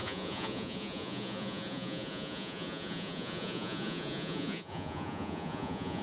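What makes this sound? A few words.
blade quenching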